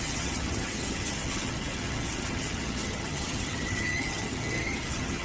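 Freight train of tank wagons rolling past, a steady rumble and rattle of wagon wheels on the rails, with two brief high wheel squeals a little past halfway.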